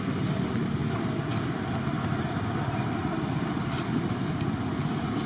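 Steady low rumbling background noise, with two faint short ticks about one and three and a half seconds in.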